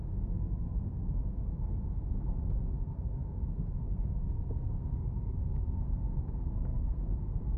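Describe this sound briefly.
Car driving slowly along a city street, heard from inside the cabin: a steady low rumble of engine and road noise.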